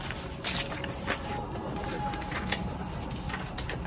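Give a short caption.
Sheets of paper rustling as a stack of printed forms is leafed through and lifted, with a few sharper paper snaps.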